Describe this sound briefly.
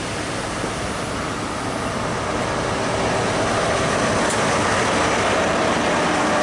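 GWR InterCity 125 high-speed train moving along the platform: a steady rumble of coaches and wheels on the rails.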